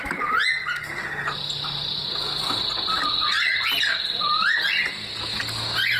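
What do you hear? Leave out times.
Bengalese finches (society finches) chirping and singing in a cage: runs of short, quick, rising notes repeated in series.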